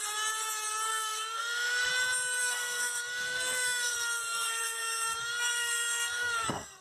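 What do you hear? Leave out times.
Dremel rotary tool with an abrasive grinding stone running at high speed, grinding jagged edges of sheet-metal chassis flat. The high motor whine dips and recovers with the pressure on the metal.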